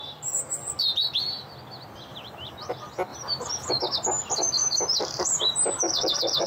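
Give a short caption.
Farmyard ambience: small birds chirping throughout over hens clucking.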